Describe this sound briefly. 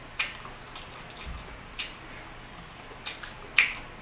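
Chewing and lip-smacking of a person eating chicken liver adobo and rice by hand.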